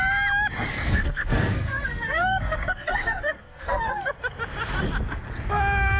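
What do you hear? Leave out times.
Riders on a Slingshot reverse-bungee ride screaming and shrieking in short cries as they are flung up and around, with wind rushing over the microphone.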